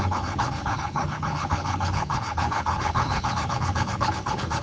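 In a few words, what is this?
pencil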